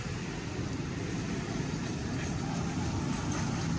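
A motor vehicle's engine running steadily with a low rumble, growing a little louder near the end.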